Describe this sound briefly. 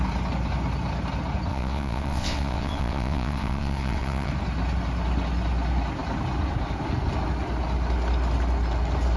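Mack RD roll-off truck's diesel engine running as the truck pulls away, growing fainter in the last part. A few brief hisses of air, typical of the truck's air brakes, are heard along the way.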